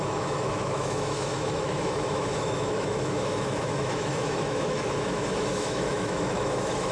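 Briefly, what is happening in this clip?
Steady mechanical hum and whine of a parked Boeing 747-400 and its ground equipment at the gate.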